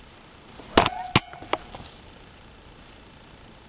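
Two sharp taps about a second in, less than half a second apart, with a faint brief squeak between them.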